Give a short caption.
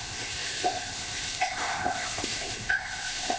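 Pounded spice paste hitting hot soybean oil in an aluminium pot.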